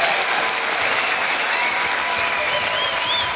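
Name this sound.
applause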